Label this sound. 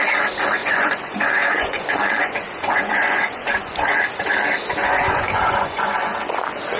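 animal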